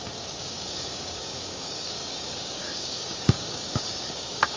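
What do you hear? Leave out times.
A soccer ball kicked on a grass lawn.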